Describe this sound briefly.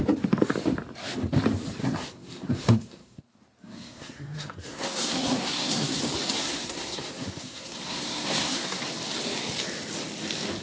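Irregular thumps and knocks of footsteps and a container being carried and handled.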